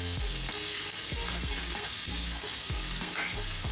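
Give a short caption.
Chopped onion and garlic sizzling in oil in a non-stick frying pan as they are stirred and scraped with a silicone spatula, a steady hiss broken by regular light scrapes and taps.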